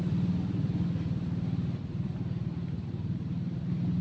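A distant engine running steadily with a low hum.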